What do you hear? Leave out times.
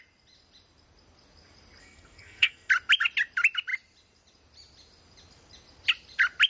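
A caged decoy bulbul (merbah) singing its lure call.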